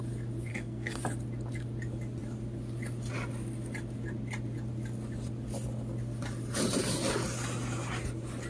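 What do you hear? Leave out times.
A possum chewing food: faint, scattered clicks and small crunches over a steady low hum.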